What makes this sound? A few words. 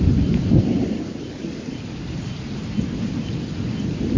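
thunder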